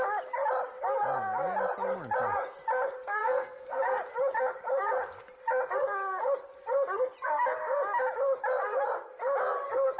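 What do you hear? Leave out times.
Several coonhounds barking and bawling over one another without a break, the steady chorus of hounds treeing a raccoon.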